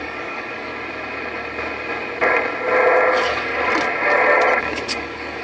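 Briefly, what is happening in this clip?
Receiver static and band noise from a President HR2510 radio's speaker tuned to 27.085 MHz.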